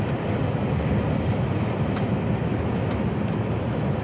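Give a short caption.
Cab noise of an HGV container lorry cruising on a motorway: a steady low rumble of engine and road noise heard from inside the cab.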